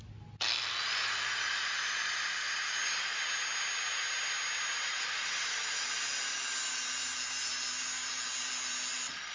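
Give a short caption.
Corded angle grinder with a cutoff wheel cutting through stainless steel lifeline wire.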